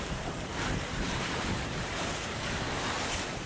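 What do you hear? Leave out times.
Wind buffeting the microphone over the rush of water along a sailboat's hull as it sails through choppy waves, surging now and then.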